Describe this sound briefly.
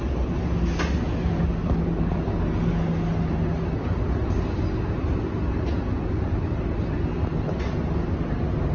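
Scania K230UB city bus heard from inside the cabin while driving: the rear-mounted nine-litre five-cylinder diesel and running gear make a steady drone with a humming tone that shifts in pitch a few times. Occasional sharp clicks and rattles from the cabin fittings.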